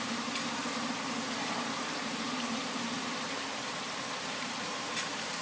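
Hot oil sizzling steadily in a large iron wok as battered pieces deep-fry, with a metal skimmer stirring them and clinking faintly against the wok twice. A steady low hum runs underneath.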